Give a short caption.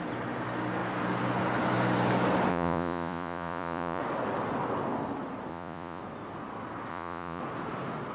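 A motor vehicle passing by.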